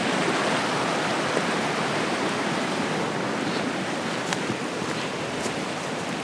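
Steady rushing of a mountain stream flowing over stones, a continuous even wash of water noise.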